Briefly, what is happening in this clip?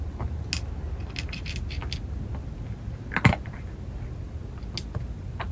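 A cat eating dry kibble from a bowl: faint, irregular crunches and clicks.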